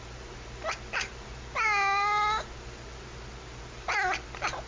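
F6 Savannah cat calling: two short calls about half a second in, a longer meow of nearly a second around one and a half seconds in, then three more short calls near the end.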